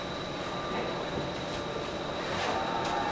MRT Expo stn, Singapore
On the train to Changi Airpot, MRT